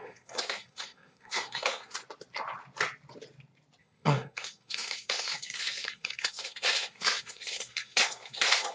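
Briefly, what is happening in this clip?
A Panini Prime hockey card box and its pack being unwrapped by hand: irregular tearing and crinkling of wrapping, with many short clicks and taps of packaging and card stock.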